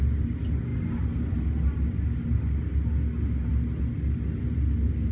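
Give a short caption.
Steady low rumble of laboratory fume-hood ventilation, an even drone with no rhythm or breaks.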